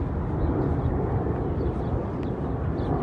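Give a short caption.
Steady low outdoor rumble, with faint, short high bird chirps scattered throughout.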